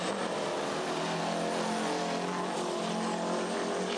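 Big-rig diesel engines of two semi tractors running at full throttle as they accelerate from a standing start in a drag race, a loud, steady engine drone.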